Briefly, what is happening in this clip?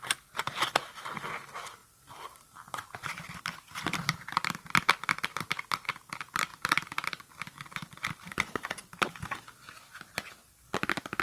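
Long fingernails rapidly tapping and scratching on a small holographic cardboard box: a dense run of crisp clicks mixed with scratchy, crinkly rustling.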